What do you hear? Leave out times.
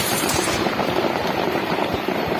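Heavy rain pouring steadily, a dense hiss of countless drops striking leaves, walls and roofs.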